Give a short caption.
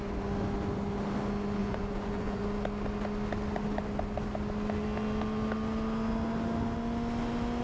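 Yamaha FZ6 inline-four motorcycle engine running at a steady cruise under the rider, with heavy wind and road noise.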